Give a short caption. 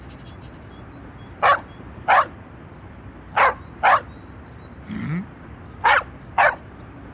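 A dog barking.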